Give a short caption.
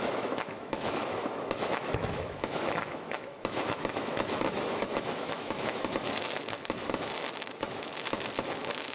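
Fireworks display in a continuous barrage: many sharp bangs over a dense crackling.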